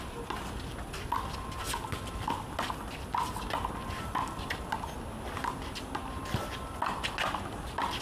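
One-wall handball rally: an uneven run of sharp smacks, about two a second, as the small rubber ball is struck by hand, hits the wall and bounces on the concrete court, with short squeaks in between.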